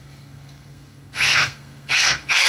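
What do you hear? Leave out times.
Cordless drill boring into a plywood wall in short bursts.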